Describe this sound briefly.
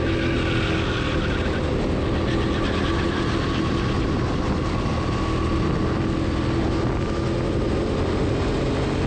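Go-kart engine heard from the driver's seat, its pitch climbing on the straights and dropping into the corners as the kart laps the track.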